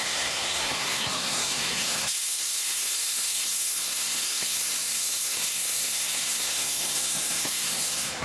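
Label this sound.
steam locomotive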